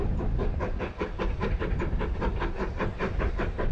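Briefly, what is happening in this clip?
Steam locomotive hauling a passenger train past at speed.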